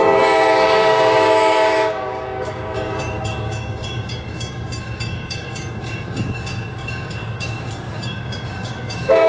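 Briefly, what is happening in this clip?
Gettysburg & Northern GP10 diesel locomotive sounding its horn in a long-long-short-long pattern, the standard grade-crossing signal, over a low diesel engine rumble.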